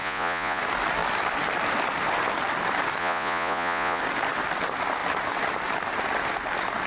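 A large audience applauding: many hands clapping together, starting suddenly and holding steady.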